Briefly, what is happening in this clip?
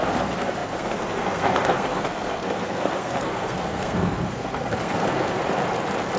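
Heavy rain pouring down in a severe thunderstorm, a dense steady hiss with rumbles of thunder swelling through it.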